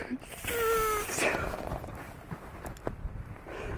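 A man's wordless, drawn-out exclamation over a heavy, excited breath about a second in, then faint rustling and a few light knocks from clothing and a handheld camera being moved.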